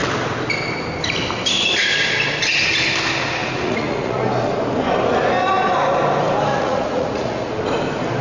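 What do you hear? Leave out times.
Table tennis rallies: a celluloid ball clicks sharply off rackets and the table.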